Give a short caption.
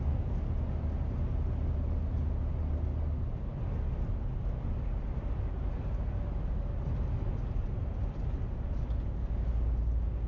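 Inside the cab of a MAN TGX 470 lorry at motorway speed: its straight-six diesel runs steadily with a deep drone over tyre and road noise.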